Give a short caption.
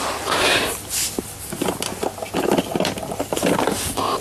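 Plastic clicks, knocks and rustles as a Kenwood food chopper is handled, turned over and its plastic base cover lifted off.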